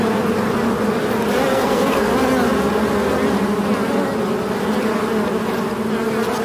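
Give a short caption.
Bees in a beehive, a steady dense hum of many wings that hardly rises or falls.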